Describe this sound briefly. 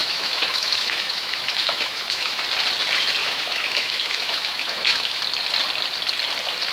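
Steady rain falling on wet ground and puddles: an even, fine hiss with a few sharper taps of close drops.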